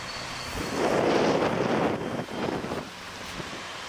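Wind buffeting the microphone outdoors, a steady rushing noise that swells about a second in and eases off near the three-second mark.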